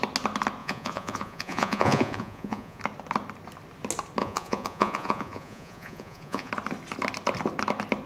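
A utensil stirring runny glue slime fast in a plastic bowl: a quick, uneven run of clicking taps against the bowl, with a louder cluster about two seconds in.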